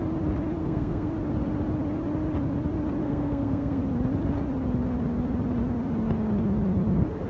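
A small engine running with a steady hum whose pitch slowly sags, then breaks off abruptly near the end.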